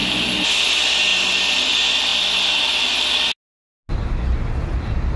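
Car engine running steadily just after starting, with a strong steady high hiss over it. It cuts off abruptly about three and a half seconds in. After half a second of silence, a rough low rumbling noise begins.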